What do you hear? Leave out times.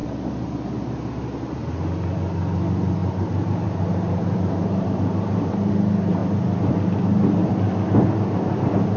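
Boat engine running steadily, heard from inside the cabin.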